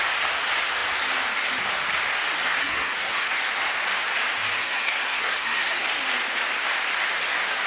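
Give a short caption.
Concert audience applauding.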